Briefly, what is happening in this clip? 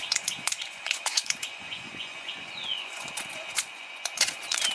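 Thin plastic shrink wrap crinkling and crackling in irregular clicks as it is peeled off a pack of AA cells. A few short falling chirps sound in the background.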